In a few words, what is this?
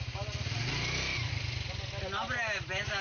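engine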